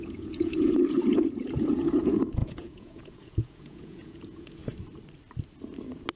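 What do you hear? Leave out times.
Muffled underwater sloshing and gurgling picked up by a submerged camera moving over the shallow seabed, with scattered knocks and clicks. The noise swells and fades.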